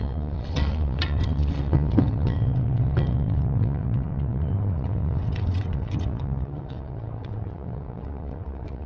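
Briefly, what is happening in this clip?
Metal clinks and rattles of a bike lock being fastened around a metal pole, scattered sharp clinks over a steady low hum.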